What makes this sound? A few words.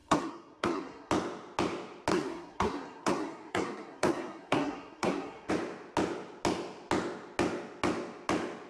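hammer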